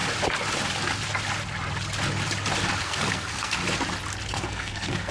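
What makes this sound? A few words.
water splashing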